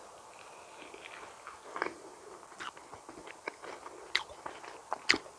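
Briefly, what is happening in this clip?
Close-miked chewing and biting of soft cream donuts: faint, irregular mouth clicks and smacks.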